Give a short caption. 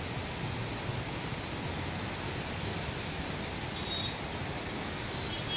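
Krishna River floodwater pouring through the open barrage gates and churning downstream, a steady, unbroken rush of heavy water flow.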